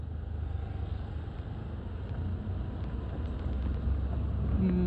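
Steady low wind rumble on the rider's camera microphone over the running noise of a Honda Dio scooter and its tyres on the road, while riding in traffic.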